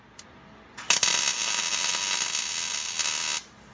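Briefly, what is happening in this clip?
Millermatic 140 MIG welder arc crackling and hissing steadily as plug welds are run on thin floor-pan sheet over the frame rails, turned up hot to the top of its 16-gauge setting.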